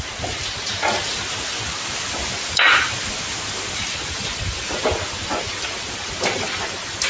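Wooden pallet boards being handled, making scattered light knocks and taps, with one sharp, louder wooden clack about two and a half seconds in.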